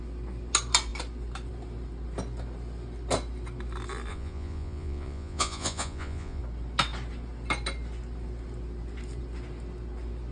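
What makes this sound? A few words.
cooking pot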